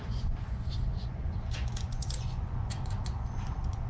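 Light metallic ticks and scratches as a knife tip picks at and peels back the stainless steel wire braiding on a brake hose, coming in scattered clusters mostly in the second half. A steady low hum runs underneath.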